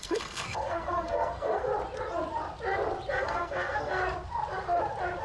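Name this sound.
sheep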